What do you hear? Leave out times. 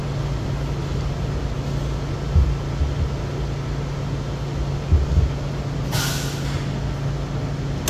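Inside an R211A subway car: a steady low hum and rumble as the train comes into the station. There are a few low thuds.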